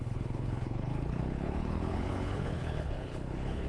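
Motorcycle engine running under way, its note rising as it accelerates about halfway through, with wind and road noise.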